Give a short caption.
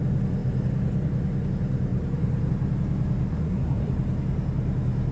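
Suzuki Carry Futura minivan's engine running steadily under way, a low even hum with road noise, heard from inside the cabin.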